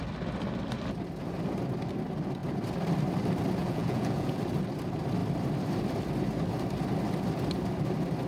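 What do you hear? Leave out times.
Heavy rain falling on a car, heard from inside the cabin.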